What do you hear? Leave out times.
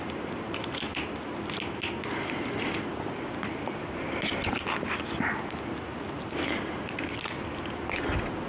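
Paper pieces and a sticker being handled and pressed onto a cardstock card: scattered light clicks and short rustles.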